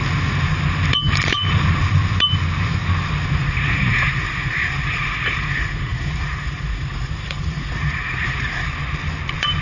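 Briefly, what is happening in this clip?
Wind rushing over an action camera's microphone during a freeride descent on snow, a steady low rumble with the hiss of snow sliding underfoot.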